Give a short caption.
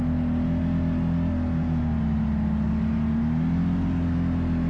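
Off-road vehicle engine running under throttle.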